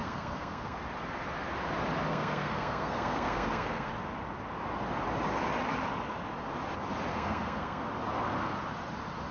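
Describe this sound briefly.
Road traffic noise.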